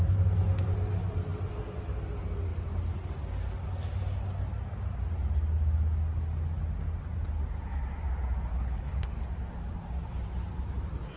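A steady low rumble, with a single faint click late on.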